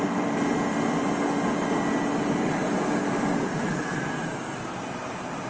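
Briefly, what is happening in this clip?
Tree-service heavy equipment, a crane truck and a wood chipper, running steadily with a strong hum and a high whine.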